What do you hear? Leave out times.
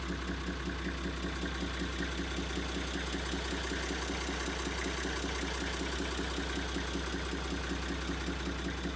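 Nissan TD42 inline-six diesel engine idling steadily with an even pulse.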